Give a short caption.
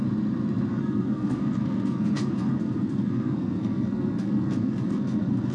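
Steady low drone of a jet airliner's engines and rushing air heard inside the cabin during the climb after takeoff, with a few faint clicks.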